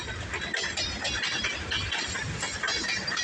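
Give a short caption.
CN freight train passing, its wheels and cars making rapid, irregular clicks and clanks over a low rumble.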